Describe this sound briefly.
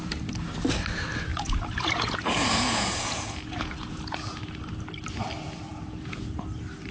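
Water sloshing and splashing at the side of a boat as two smallmouth bass are held in the water and released.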